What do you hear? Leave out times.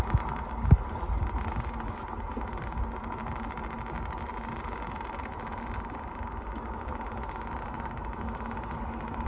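Underwater hydrophone audio played through a small portable speaker: a steady engine drone.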